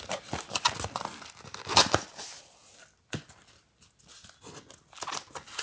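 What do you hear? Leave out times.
Cardboard shipping box being torn open by hand.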